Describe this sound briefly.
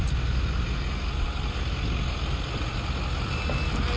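Cat propane forklift running with a low engine rumble.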